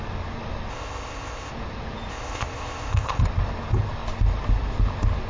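A steady low hum of room and microphone noise. From about two and a half seconds in come a quick run of sharp clicks, each with a dull knock, from a computer mouse being clicked and moved on the desk.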